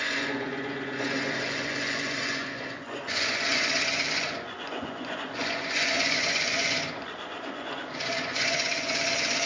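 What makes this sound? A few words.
lathe drilling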